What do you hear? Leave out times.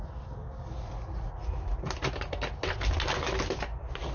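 Handling noise of toiletries being gathered up close to a phone's microphone.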